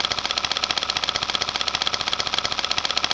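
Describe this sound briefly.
Cine film projector running, its film transport making a steady, fast mechanical rattle that does not change.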